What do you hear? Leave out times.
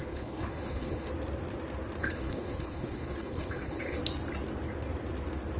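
Thin stream of water trickling from a kitchen faucet into a stainless steel sink, with scattered drips and small ticks throughout.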